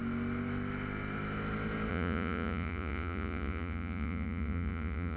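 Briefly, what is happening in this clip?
Kawasaki Z800 inline-four motorcycle engine heard from a camera mounted on the bike.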